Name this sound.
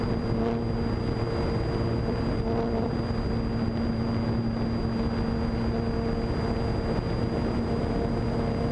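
RC airplane motor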